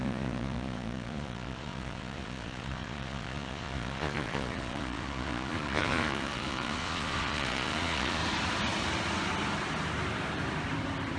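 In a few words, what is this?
truck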